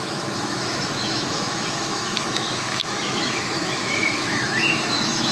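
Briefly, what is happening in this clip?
Small songbirds chirping and singing in short, scattered phrases over steady outdoor background noise with a low hum.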